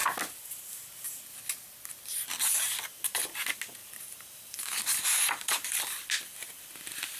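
Hardcover picture book being opened and its pages turned: two spells of paper swishing and rustling, with a few sharp clicks from the cover and pages.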